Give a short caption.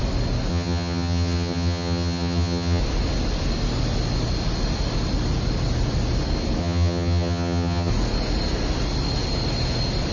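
Loud, steady engine-room din of a container ship's running machinery: a constant low rumble with a steady high whine over it.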